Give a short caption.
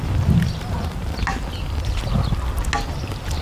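Knife chopping on a cutting board.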